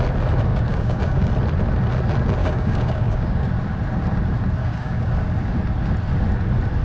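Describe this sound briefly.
Steady wind noise on the microphone of a cyclist's camera while riding.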